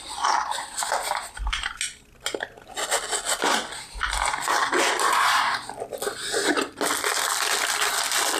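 Cardboard and plastic packaging rustling, scraping and crinkling with scattered clicks as a small cardboard parts box is handled and opened and a bubble-wrap bag is lifted out.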